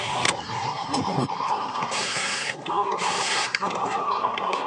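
Huina RC dump truck's small electric drive motor and gearbox running, a steady whine with scattered clicks and rattles as it drives over dirt.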